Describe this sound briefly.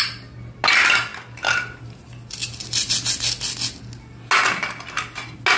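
Hollow plastic toy fruit and vegetable pieces clicking and clacking against each other and against a plastic cutting board as they are handled, picked up and set down, in short irregular clusters of taps.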